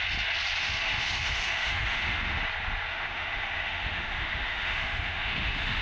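Tractor with a mounted grass mower running steadily while mowing, heard as a constant even drone, over an uneven low rumble.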